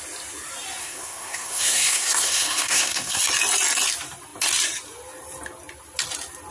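Steel perforated skimmer stirring hot sugar syrup in a steel pan, scraping and clinking against the metal, louder for a few seconds, then a couple of sharp clinks. The syrup is being cooked down toward a light one-string consistency.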